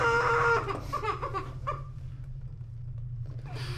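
A high-pitched voice holding a long wailing cry that breaks off under a second in, followed by short broken cries and one brief falling sound near the end. A steady low hum runs underneath.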